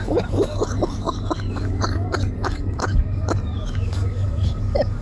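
A man laughing hard, near-silent and breathy: a quick run of short gasping bursts that slow and fade over about three and a half seconds, with one more just before the end.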